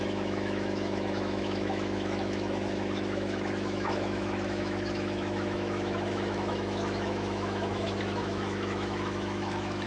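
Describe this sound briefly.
Aquarium pumps and filters running: a steady electric hum over trickling, splashing water.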